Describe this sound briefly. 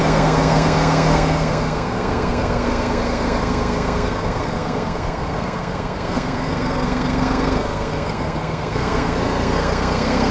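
BMW G310GS single-cylinder motorcycle engine running at low speed.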